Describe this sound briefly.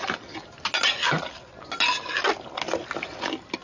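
Metal ladle scraping and clinking against the inside of an aluminium pressure cooker as raw mutton is stirred with spices and salt, in irregular bursts of strokes.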